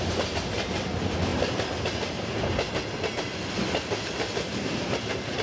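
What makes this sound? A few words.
freight train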